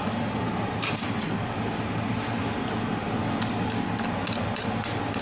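Wooden chopsticks scraping and tapping a small ceramic dish to push coarse sugar off it into a pan: a short cluster of clicks about a second in, then a run of quick, light clicks and taps in the second half.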